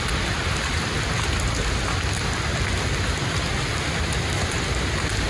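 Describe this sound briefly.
Steady patter of falling precipitation on surfaces, with many faint scattered ticks and a low rumble underneath.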